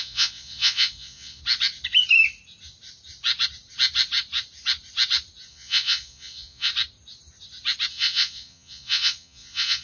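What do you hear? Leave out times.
Bulbuls calling: runs of quick, sharp chattering notes.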